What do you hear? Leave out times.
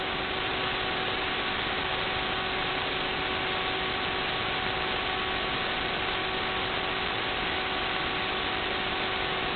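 Steady static hiss with a few faint, unchanging hum tones and no other event: noise on the audio channel of an analog FPV video link, with no motor sound.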